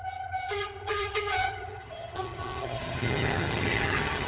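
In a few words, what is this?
horn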